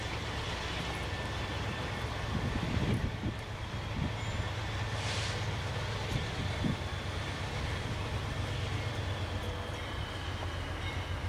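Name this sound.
freight train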